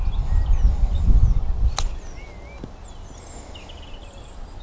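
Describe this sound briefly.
Wind rumbling on the microphone outdoors.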